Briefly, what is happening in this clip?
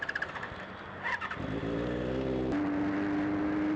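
Benelli motorcycle engine running.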